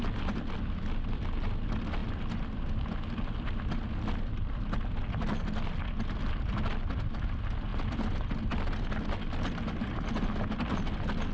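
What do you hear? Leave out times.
Wind rushing over the microphone of a mountain bike ride, with the tyres rolling over a dirt trail and the bike clattering over bumps in many short knocks.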